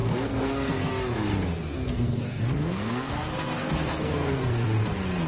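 Off-road 4x4s, Mitsubishi Pajeros among them, driving past one after another. Each engine note rises as the vehicle pulls away and falls off as it goes by, twice over.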